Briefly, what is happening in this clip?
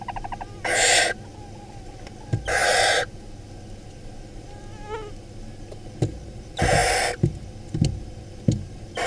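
Barn owl nestlings giving their hissing begging calls.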